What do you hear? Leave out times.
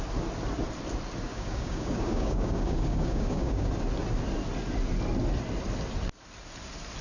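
Heavy rain falling steadily with rolling thunder rumbling through it.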